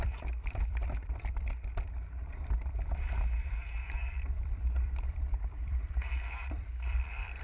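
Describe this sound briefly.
Mountain bike riding fast down a rocky gravel trail: wind rumbling on the microphone, loudest of all, with tyres crunching over gravel and the bike rattling and clacking over rocks.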